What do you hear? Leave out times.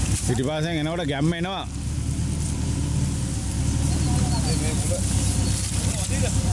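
Diesel engine of a backhoe loader running steadily.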